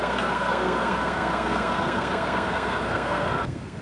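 A heavy vehicle's engine idling steadily, with a low hum and a steady high whine. The sound cuts off suddenly near the end.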